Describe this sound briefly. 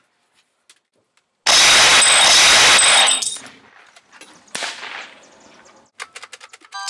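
Two loud bursts of rapid gunfire.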